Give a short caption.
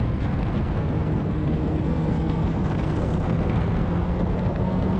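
Onboard sound of a Crossle 32F Formula Ford: its Ford Kent four-cylinder engine running amid heavy wind rush on the microphone as the car slows from about 110 mph to a crawl.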